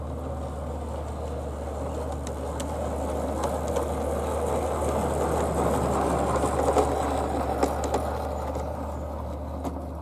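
Bachmann G scale Peter Witt model streetcar running along garden railway track: the whirr of its electric motor and wheels grows louder as it passes close and then fades away, with occasional sharp clicks from the wheels on the track.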